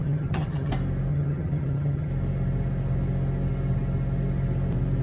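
A stainless-steel lid is set onto a frying pan, with two short clinks about half a second in, over a steady low mechanical hum.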